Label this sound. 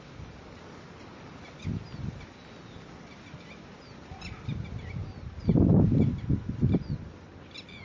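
lapwing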